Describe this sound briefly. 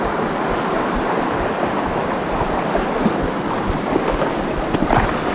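Shallow river water rushing over a riffle.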